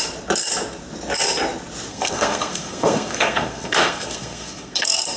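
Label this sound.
ratchet wrench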